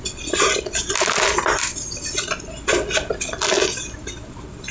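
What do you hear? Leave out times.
Dry pure cement powder and hard lumps crunching and crumbling as bare hands squeeze and dig through them in a bucket: irregular gritty crunches and crackles.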